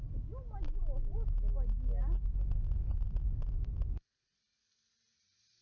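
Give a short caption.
Steady engine and road noise inside a moving car, recorded by a dashcam, in two clips.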